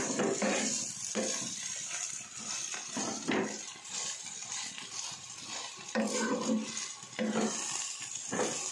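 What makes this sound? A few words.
spatula and pan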